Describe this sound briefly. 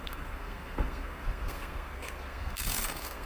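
Crunching and chewing on a crispy turon (fried banana spring roll).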